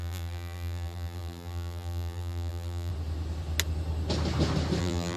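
Approaching diesel-hauled train: the locomotive's low engine rumble grows steadily louder, with a brief sharp sound about three seconds in. Near the end a broader rumble swells up as the train draws close.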